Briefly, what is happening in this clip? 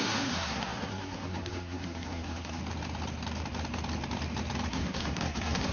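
Supercharged nitro-burning drag-racing engine of a fuel altered idling with a lumpy cackle.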